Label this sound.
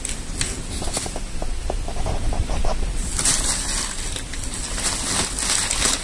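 plastic crinkling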